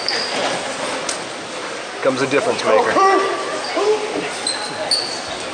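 A basketball bouncing on a gym's hardwood floor, with voices calling out midway. Short high squeaks come in pairs near the start and again near the end.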